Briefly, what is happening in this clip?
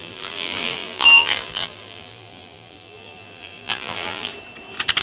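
Old 386 PC booting through its BIOS self-test.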